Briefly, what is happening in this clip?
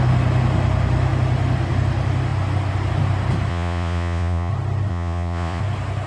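JR Shikoku 1000 series diesel railcar's engine running as the single car pulls away.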